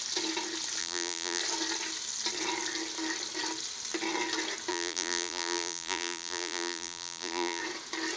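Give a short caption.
Sliced garlic and whole spice seeds sizzling in hot oil in a metal pot, stirred with a utensil that clicks and scrapes against the pot.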